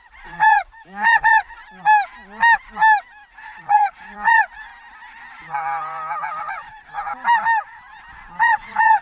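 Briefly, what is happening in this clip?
Geese honking: a fast, steady run of short calls, each rising and falling in pitch.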